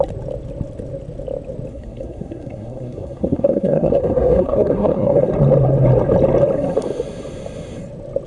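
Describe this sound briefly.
Scuba diver breathing through a regulator underwater.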